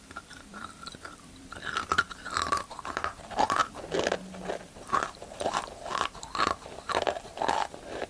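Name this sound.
clay chewing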